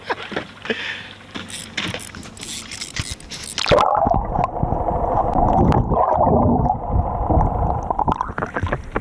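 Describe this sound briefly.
Water gurgling and sloshing around a camera held at and under the surface.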